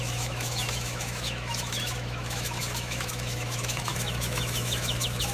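Newly hatched quail chicks peeping: short high cheeps, a few at first, then coming thick and fast over the last few seconds, over a steady low hum.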